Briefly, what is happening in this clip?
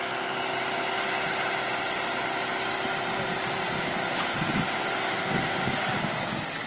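Marine travel lift running as it hoists a sailboat out of the water in slings.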